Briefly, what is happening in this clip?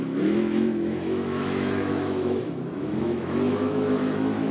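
Race truck engine running hard at high revs as it laps a dirt track.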